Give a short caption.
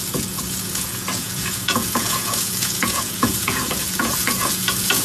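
Sliced ginger sizzling in hot oil in a nonstick frying pan while a wooden spatula stirs it, its edge knocking and scraping against the pan in frequent sharp clicks.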